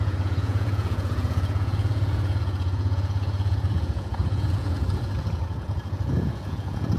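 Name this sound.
engine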